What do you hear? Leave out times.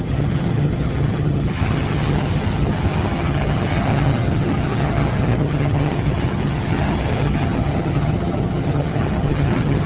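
Steady wind rumble on the microphone over waves and the wash of a fishing trawler running past under power.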